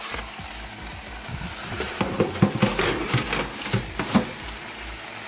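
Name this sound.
baking tray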